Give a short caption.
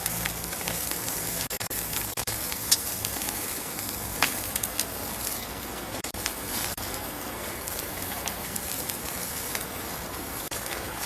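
Open wood fire crackling and hissing under meat on a grill grate, with frequent small snaps and a few sharper pops.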